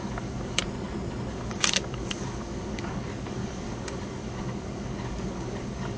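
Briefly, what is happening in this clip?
Small sharp clicks and ticks of an iPod circuit board and its thin metal chassis frame being handled and pushed apart.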